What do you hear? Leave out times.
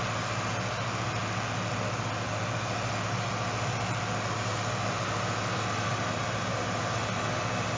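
John Deere tractor's diesel engine running steadily under load as it pulls a New Holland 640 round baler picking up hay.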